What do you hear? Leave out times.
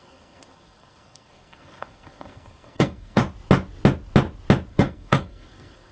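Hammer striking at a whitewashed ceiling overhead.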